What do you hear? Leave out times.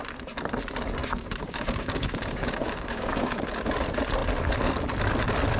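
Electric mountain bike (Merida eONE-Sixty) riding down rocky singletrack.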